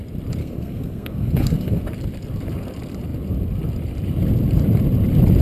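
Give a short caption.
Wind rushing over a helmet camera's microphone on a downhill mountain bike run, with the rumble of tyres on dry gravel and dirt, swelling and easing several times with speed. A few sharp knocks stand out above the rush.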